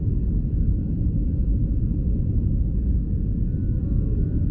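Airliner cabin noise heard from a passenger seat: a loud, steady low rumble of the engines and airframe.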